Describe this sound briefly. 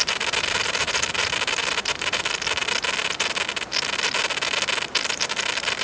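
Steady hiss with no clear pitch, broken by a few brief dropouts.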